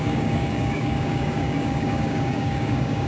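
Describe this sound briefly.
Passenger train moving past the platform, with a heavy engine's steady low rumble and a steady high whine over it.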